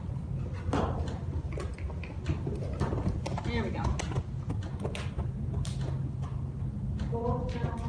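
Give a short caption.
Mule colt's hooves on soft arena dirt as it moves around on a lead line: irregular short clicks and soft thuds, with brief murmurs from the handler's voice.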